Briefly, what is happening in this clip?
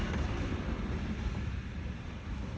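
Steam whistle of NCRR locomotive #17 "York" sounding the grade-crossing signal, long, long, short, long, on one steady note.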